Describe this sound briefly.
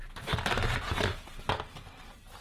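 A few faint clicks.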